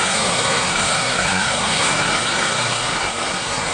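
BCS 739 two-wheel tractor's small petrol engine running steadily at idle, its note shifting slightly about three seconds in.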